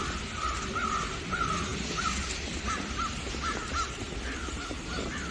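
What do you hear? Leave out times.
Crows cawing repeatedly.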